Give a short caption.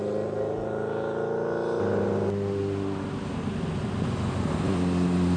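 Sport motorcycles riding past through bends one after another, their engines revving up and falling back with throttle and gear changes.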